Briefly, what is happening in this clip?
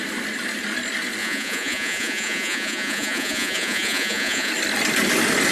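Sugar cone baking and rolling machine running.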